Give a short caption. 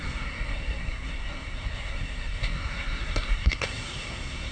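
Sea surf breaking and washing up a sandy shore, a steady rush of water with wind rumbling on the microphone.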